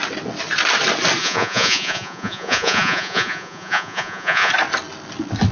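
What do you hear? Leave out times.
Trading card packs and cards being handled on a table: bursts of crinkly rustling and scattered sharp taps and clicks.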